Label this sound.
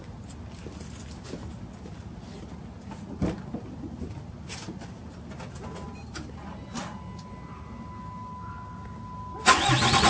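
diesel engine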